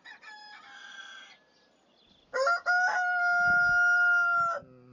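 Rooster crowing twice: a fainter crow near the start, then a loud, long cock-a-doodle-doo from about two and a half seconds in, ending on a long held note.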